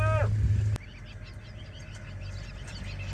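Safari vehicle engine idling with a steady low hum that cuts off abruptly a little over half a second in. After that come faint, scattered bird chirps over the quiet of open grassland.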